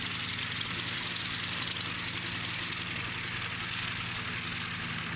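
Westland Lysander's nine-cylinder Bristol Mercury radial engine running steadily at low taxiing power, its propeller turning, with a slight shift in the engine note near the end.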